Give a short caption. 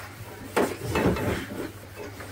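A cloth wiping and rubbing over a plastic CRT television set.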